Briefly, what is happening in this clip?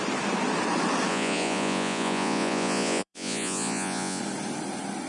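Busy road traffic passing close by: motorcycles, cars, trucks and a bus driving past, with engine notes swelling and fading over steady tyre noise.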